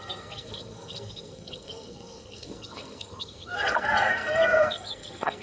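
Baby chicks peeping: a steady stream of short, high-pitched chirps that slide downward. About three and a half seconds in, a louder, lower call lasting about a second joins them, along with a couple of sharp clicks.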